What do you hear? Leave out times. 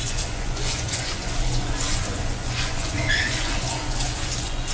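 A hand squishing and mixing grated vegetables with semolina and curd in a glass bowl: soft wet squelching and rustling over a steady low hum.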